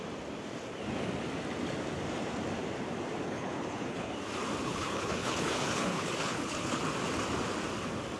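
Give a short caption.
Sea surf washing steadily onto the shore, rising and falling in slow swells, with wind buffeting the microphone.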